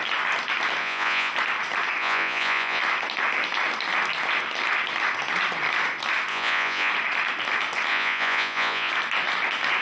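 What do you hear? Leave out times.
Applause from a small seated audience, starting all at once and holding steady.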